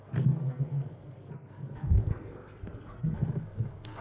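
Handling noise at a lectern picked up by its close microphones: irregular low thumps and knocks of papers and hands on the podium, with a sharp click about half a second in and the heaviest thump about two seconds in.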